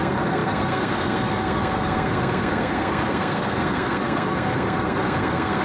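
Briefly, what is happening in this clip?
Steady machine drone of an automatic bagging line running, with several steady tones over a dense hum.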